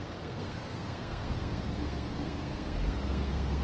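Steady outdoor background noise: an even hiss with a low rumble that grows louder about one and a half seconds in.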